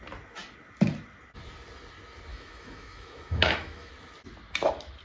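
Dishes being handled: a dull knock about half a second in, then three sharper clinks in the second half, from a lidded metal pot set on a wooden board and china plates being picked up.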